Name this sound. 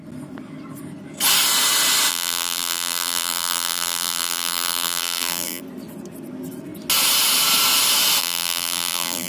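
electric drill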